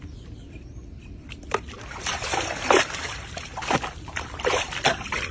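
Alligator lunging and thrashing in a pool after food held above it, throwing up water in a run of sharp splashes that start about two seconds in, the loudest near the middle.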